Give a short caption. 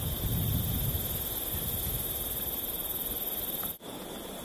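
Outdoor ambience of wind gusting against the microphone over a steady, high-pitched insect drone from the grass.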